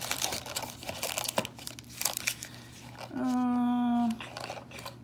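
Foil trading-card packs crinkling and crackling as a stack of them is handled and shuffled by hand. About three seconds in, a woman hums a steady 'mmm' for about a second, the loudest sound.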